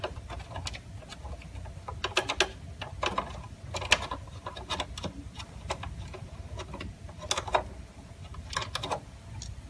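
Small screws being backed out of the slot cover on a CM4000 power meter: faint, irregular clicks and ticks of the screwdriver and screws, over a low steady hum.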